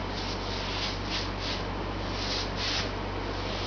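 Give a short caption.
Paintbrush stroking paint onto a wooden window surround.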